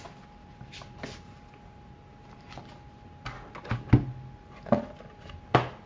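Oracle cards being handled and a card drawn from the deck: soft, scattered card taps and slides, a few a second at most, with a faint steady tone underneath.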